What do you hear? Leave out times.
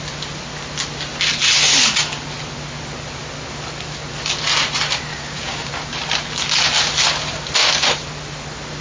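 Wrapping paper being torn and crinkled in several short rustling bursts.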